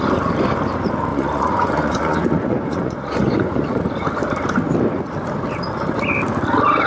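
Motorcycle riding over a rough cobblestone road: the engine runs under a clatter of knocks and rattles from the stones. Near the end a higher steady whine comes in and grows louder.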